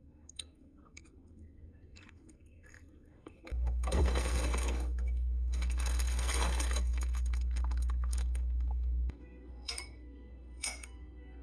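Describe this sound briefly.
Kitchen cooking sounds.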